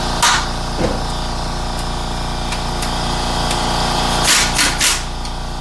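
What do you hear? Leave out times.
Hammer tapping a T40 Torx socket onto the transmission's valve body cover bolts to seat it: sharp metallic taps in short clusters of one to five, over a steady hum.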